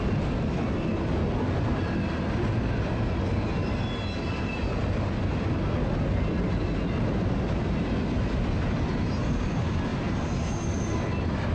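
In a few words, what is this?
freight train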